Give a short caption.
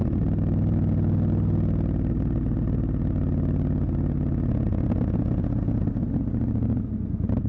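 Triumph Scrambler 1200 XC's parallel-twin engine running on the move, its revs rising and falling a few times.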